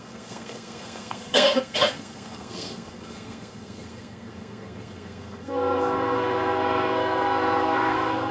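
Locomotive air horn of a CN intermodal freight train sounding one long chord of several tones, starting about five and a half seconds in and tapering off near the end, over a steady low rumble. Two short, loud noisy bursts come about one and a half seconds in.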